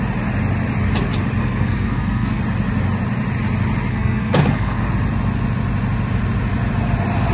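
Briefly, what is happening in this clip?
JCB 3CX backhoe loader's diesel engine running under hydraulic load while the backhoe arm is worked.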